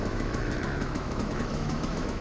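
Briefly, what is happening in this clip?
2011 KTM 300 single-cylinder two-stroke enduro engine being ridden along a trail.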